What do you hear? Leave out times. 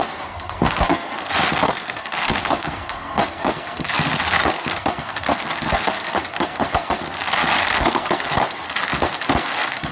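Aerial fireworks going off in quick succession.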